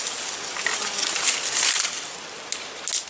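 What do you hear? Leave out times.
Dry sticks and stalks crackling and snapping as they are broken and gathered by hand.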